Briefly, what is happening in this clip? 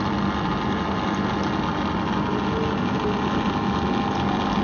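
Dolphin H-500 hang-on-back aquarium power filter running: a steady motor hum, with water pouring from its outflow into the tank.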